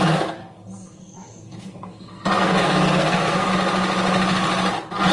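Sewing machine stitching the blouse's main fabric and lining together. It runs in a short burst near the start, goes quiet, then runs steadily for about three seconds from around two and a half seconds in.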